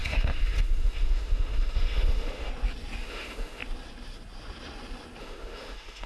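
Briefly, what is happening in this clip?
Sliding downhill on thin, freshly made artificial snow: scraping and crunching under skis or board.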